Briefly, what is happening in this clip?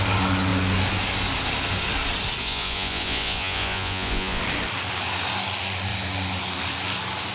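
Pneumatic random orbital sander with a 36-grit pad running fast on cured fiberglass fairing putty: a steady high whine over a hiss.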